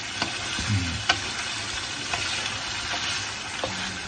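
Pork and chicken adobo with potatoes sizzling in a frying pan while a wooden spatula stirs it, with several light knocks of the spatula against the pan.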